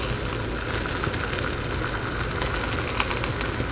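Stingray pieces frying in a pan: a faint, steady sizzle with a few small pops.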